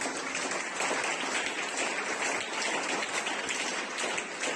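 Schoolchildren applauding, many hands clapping together in a dense, even patter.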